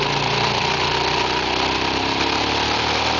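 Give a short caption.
Motorcycle engine heard from on board while riding, its pitch repeatedly rising as it accelerates and dropping back at each gear change, under a steady rush of wind noise.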